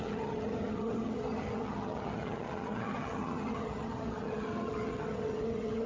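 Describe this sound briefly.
A steady low machine hum, one held note with its overtone, over a background din of people in a train station.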